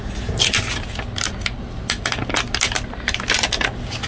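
Clear plastic sheet of self-adhesive hook-and-loop dots crinkling and clicking as the dots are handled and peeled off: a run of irregular sharp ticks and crackles, busiest in the second half.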